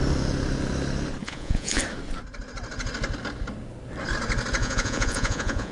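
Yamaha MT-15 single-cylinder engine running steadily, then cutting out about one and a half seconds in as the fuel tank runs dry. Near the end the electric starter whirs as it cranks without the engine catching.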